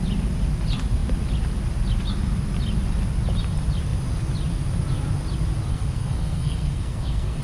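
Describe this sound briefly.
Outdoor ambience.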